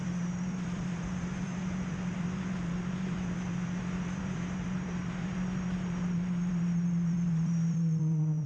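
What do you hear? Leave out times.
Yamaha R1 sportbike's inline-four engine at high revs, heard from onboard with heavy wind rush on the microphone.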